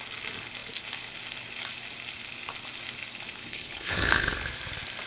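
Thick tomahawk steak sizzling steadily on an electric grill, with a brief louder, low noise about three and a half seconds in.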